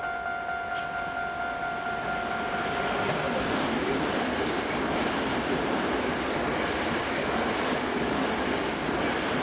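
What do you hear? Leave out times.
Toei 5300-series electric commuter train running in on the line.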